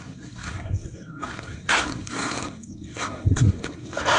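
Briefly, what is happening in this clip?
A dog's claws and paws clicking and scuffing on concrete as it walks and sniffs, in an irregular run of sharp clicks.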